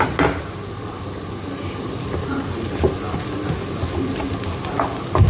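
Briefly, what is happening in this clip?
Freshly added sliced red onions sizzling in melted smen (clarified butter) in a frying pan, stirred with a wooden spoon that knocks sharply against the pan several times.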